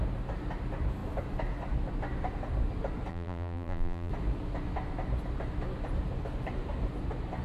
essen, willy brandt platz, moving staircase
A pair of moving staircases leading to the basement entry of a store.
Projekt - Klangpromenade Essen - topographic field recordings and social ambiences